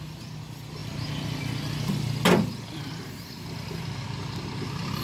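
A single sharp knock on the Kubota tractor's sheet-metal hood about two and a half seconds in, as its hood latch and panel are handled. Under it, a steady low engine hum.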